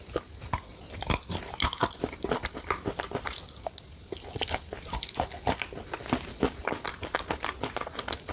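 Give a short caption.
Close-up chewing and crunching of chunks of chalk coated in wet clay, with irregular crisp crunches and snaps.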